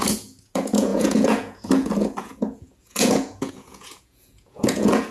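Crenova plastic magnetic building tiles clattering and clicking together as handfuls are lifted out of their plastic tray and set down on a wooden table, in several short bursts with pauses between.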